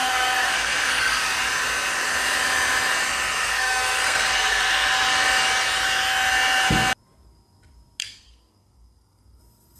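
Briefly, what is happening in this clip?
Small rechargeable handheld fan running: a steady rush of air with a high motor whine.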